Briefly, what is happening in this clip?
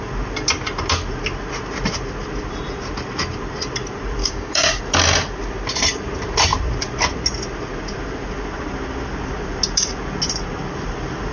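Scattered small clicks and metallic clinks of a screwdriver, screws and the sheet-metal rear shield of an HP 400 G2 all-in-one PC being handled during disassembly.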